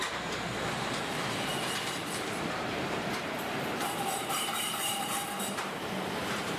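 Wuppertal Schwebebahn suspension railway cars running on the overhead steel track: a steady loud rumble with clattering clicks from the wheels, and a brief high wheel squeal about halfway through.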